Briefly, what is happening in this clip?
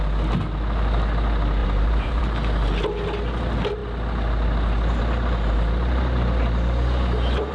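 Volvo L180E high-lift timber loader working logs: its diesel engine runs under load with a deep low rumble while the logs knock and clatter in the grapple.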